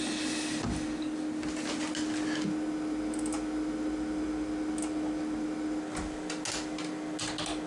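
A few scattered keystrokes and mouse clicks on a desktop computer, with a louder cluster near the end, over a steady low hum. A single sharp knock about half a second in is the loudest sound.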